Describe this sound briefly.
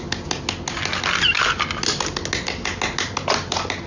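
Plastic bags crinkling and small toys being picked up, set down and tapped on a paper sheet, in quick runs of clicks and rustles.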